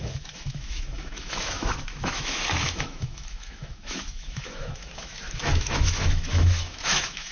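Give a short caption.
Footsteps and rustling over dead leaves and stone, with knocks and scrapes as a wooden door is pushed open by hand.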